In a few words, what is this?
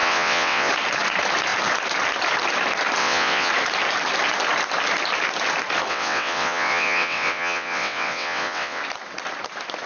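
applause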